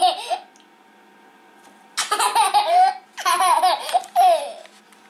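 Two-year-old boy laughing in high-pitched peals: one burst right at the start, then three more close together from about two seconds in.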